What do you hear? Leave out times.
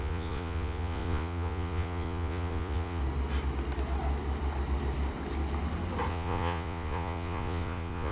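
Shantui crawler bulldozer's diesel engine running steadily under load, with the steel tracks clanking and squeaking as it pushes sand.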